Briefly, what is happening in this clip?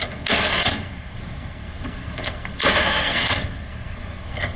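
Step-by-step (Strowger) telephone exchange selector switches clattering as the dialled call drives them.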